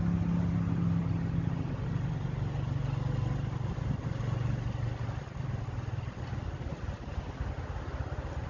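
Motor vehicle engine running steadily, its hum dropping in pitch about two to three seconds in as the engine slows.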